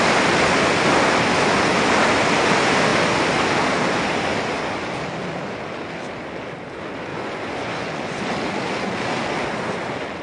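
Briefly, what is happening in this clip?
Airflow rushing over a Volantex Phoenix 1600 glider's fuselage and onboard camera microphone in flight, a steady rush with no motor whine heard.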